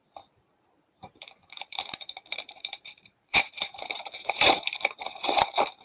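Foil wrapper of an Upper Deck hockey card pack crinkling and tearing as it is pulled open by hand. It is silent at first; the crackling starts about a second in and gets louder in the second half.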